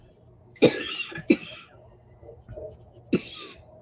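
A person coughing: two coughs close together about a second in, and one more near the end.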